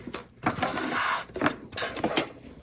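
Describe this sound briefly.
Paper craft pieces being handled on a desk: scattered soft rustles and small taps.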